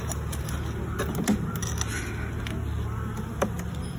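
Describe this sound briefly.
Honeybee colony buzzing steadily in an opened hive, with a few sharp clicks and knocks of a hive tool and wooden hive parts being worked apart.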